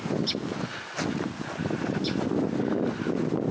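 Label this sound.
footsteps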